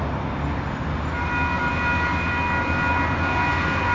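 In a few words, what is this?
crossing bell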